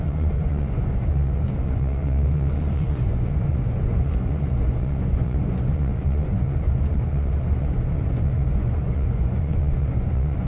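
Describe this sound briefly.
Steady cabin drone of a Fiat Punto driving along a slushy, snowy road: a low, even engine hum under tyre and road noise, heard from inside the car.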